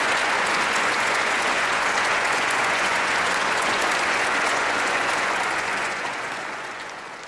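Large audience applauding steadily, the applause fading out over the last three seconds.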